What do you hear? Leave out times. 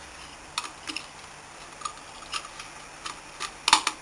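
Scattered small clicks and metallic taps from a screwdriver and wire at a screw terminal as a motor lead is fitted and tightened into the torque limiter.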